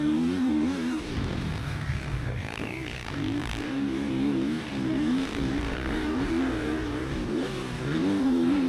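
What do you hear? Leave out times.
GasGas 450 four-stroke single-cylinder motocross bike with a race-built engine, ridden hard.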